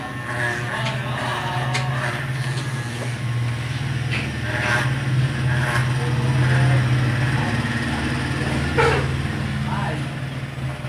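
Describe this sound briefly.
Corded electric hair clipper with a guide comb, buzzing with a steady low hum as it cuts hair.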